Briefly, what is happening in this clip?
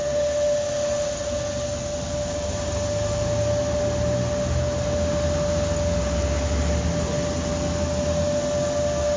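Teknojet automatic carpet washing machine running steadily as it scrubs a soapy carpet: a constant whine over a high hiss.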